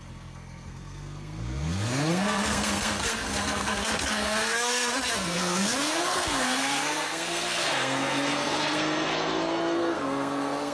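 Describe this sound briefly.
Car engine idling.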